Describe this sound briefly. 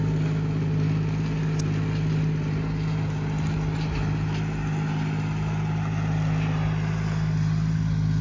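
John Deere 5105 tractor's three-cylinder diesel engine running steadily under load while pulling a disc harrow.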